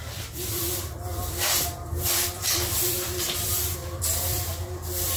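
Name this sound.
broom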